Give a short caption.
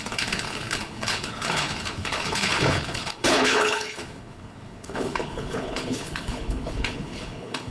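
Scattered clicks and knocks of things on a shelf being handled.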